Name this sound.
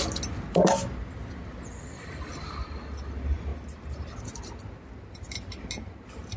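knife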